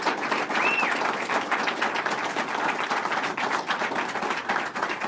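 Audience applauding: a dense patter of many hands clapping, with one short high whoop about a second in.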